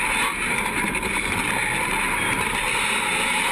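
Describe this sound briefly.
Engine of a tube-frame 4x4 off-road buggy running under load through an onboard camera mounted on the roll cage. Its pitch rises and falls as the throttle changes.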